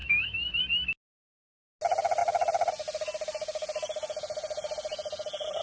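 Spring peepers calling in chorus, a run of high rising peeps, cut off abruptly about a second in. After a short silence, a giant toad (cane toad) gives a long, steady, fast-pulsed low trill.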